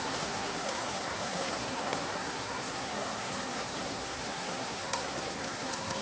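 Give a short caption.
Shallow stream flowing over gravel: a steady rush of water with fine trickling and splashing.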